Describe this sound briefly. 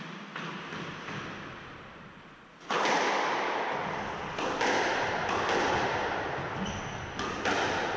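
Squash rally.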